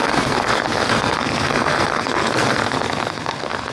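Steady heavy rain: a dense hiss of countless small drop impacts, easing off a little near the end.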